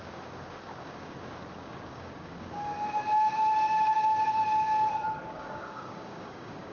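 Miniature park train's whistle, one blast of about two and a half seconds made of several steady tones sounding together, starting a little under three seconds in, over a steady background noise.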